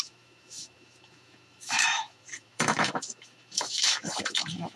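Tyvek envelope material rustling and crinkling as it is handled on a cutting mat, in several short bursts, mixed with sharp clicks and knocks as a craft knife is set down on the mat.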